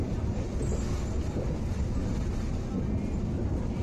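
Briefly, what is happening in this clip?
Passenger train running at speed, heard from inside the coach: a steady, loud rumble of the wheels on the rails.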